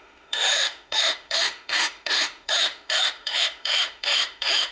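Steel file rubbed back and forth across the edge of a freshly quenched san mai knife blade, about a dozen quick rasping strokes at two or three a second. It is a file test to check that the blade has hardened.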